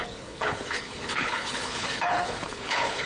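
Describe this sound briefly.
Portable electric pruning shears cutting water sprouts in the upper canopy of a Fuji apple tree.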